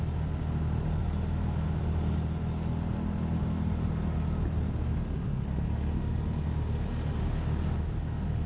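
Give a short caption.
Side-by-side UTV engine running steadily under way, a low drone that rises and falls a little in pitch, with road and wind noise.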